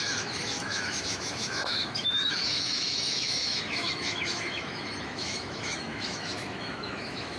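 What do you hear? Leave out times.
Baya weavers chirping in short scattered bursts over steady outdoor background noise.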